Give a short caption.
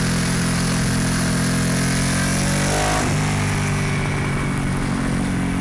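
Ducati Streetfighter 1098's L-twin engine through a Quat-D exhaust, heard from a following car.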